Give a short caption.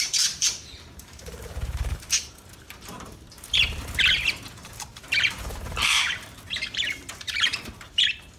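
A flock of budgerigars chirping and squawking, with short high chirps and harsher, longer chattering calls overlapping. A few short low thumps come between the calls.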